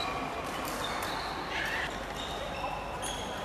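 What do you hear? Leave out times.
Badminton rally: court shoes squeaking on the floor in short, high squeals, with the shuttlecock struck by rackets several times.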